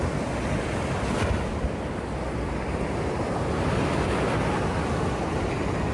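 Ocean surf washing onto a beach: a steady rush of waves that swells a little about four seconds in, with wind on the microphone. There is a brief tap about a second in.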